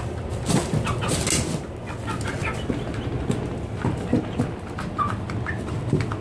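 Young chickens giving a few soft chirps and clucks, with scattered clicks of pecking and scratching in pine shavings; one sharper scrape comes about one and a half seconds in.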